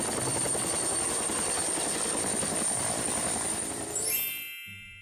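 Turbine helicopter hovering low after lifting off: a dense, rapid rotor beat with a steady high whine over it. About four seconds in, it gives way to a brief rising sweep and a chord of held tones.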